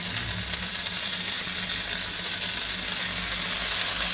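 Halved, peeled Weißwürste sizzling on the hot ribbed plates of a preheated OptiGrill contact grill, a steady high hiss that grows slightly louder near the end.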